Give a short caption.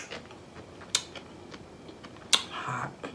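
Close-up chewing of crunchy raw vegetables such as celery and cucumber.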